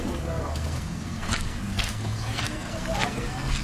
East Rock Park, New Haven, CT
WLD, World Listening Day, Recorded while walking through East Rock Park in New Haven, CT. Starts at my apartment and goes through the park and back.